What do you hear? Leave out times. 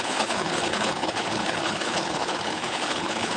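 Countertop blender running with chunks of orange chicken in a vanilla milkshake.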